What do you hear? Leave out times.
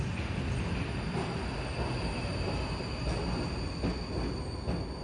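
A Vienna U-Bahn train rumbling along an underground station platform, with the heavy low rumble echoing off the tiled walls.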